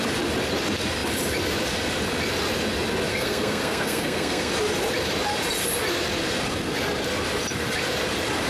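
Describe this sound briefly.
Coal train of steel hopper cars rolling through a road crossing: a steady, loud rumble and clatter of wheels on the rails.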